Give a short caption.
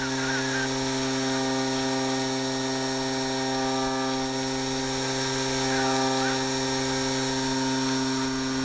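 Parkzone Radian's brushless electric motor and propeller running at a steady pitch, heard from a camera on board the plane, with wind noise underneath.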